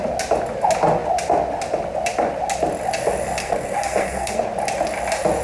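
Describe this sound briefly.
Jump rope skipping on a concrete floor.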